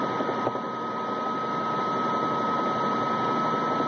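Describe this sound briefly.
Helicopter engine and rotors running steadily, heard from on board.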